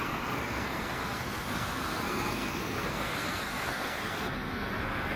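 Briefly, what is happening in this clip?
Steady rushing noise of road traffic, cars driving past on a snow-covered street.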